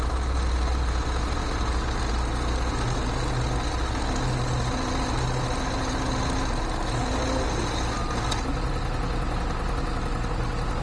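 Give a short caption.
New Holland backhoe loader's diesel engine idling steadily, heard from inside its cab.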